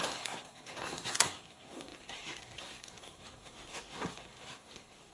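Clear plastic protective film on a diamond-painting canvas crinkling as the canvas is handled, in irregular crackles that are loudest about a second in and die away over the last second and a half.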